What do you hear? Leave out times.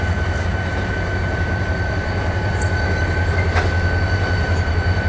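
Norfolk Southern diesel-electric locomotives running at low speed.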